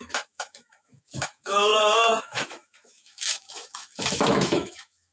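Plastic fan housing and parts being handled during disassembly: scattered light clicks and knocks. About one and a half seconds in there is a short wavering pitched call, and near the end a loud rasping noise lasting under a second.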